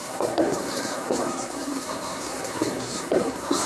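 Marker pen writing a word on a whiteboard: soft rubbing strokes with a few short ticks as the tip touches down.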